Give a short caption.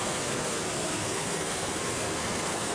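Floodwater rushing across flat limestone rock and pouring over a rock ledge in a small waterfall: a loud, steady, unbroken wash of churning water. The creek is swollen with floodwater after heavy rain.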